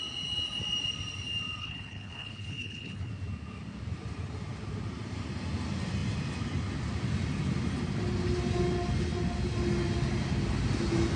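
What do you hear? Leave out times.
Double-stack container train rolling by on a curve: a steady rumble of wheels on rail with high-pitched wheel squeal, several held tones that change pitch as the cars pass.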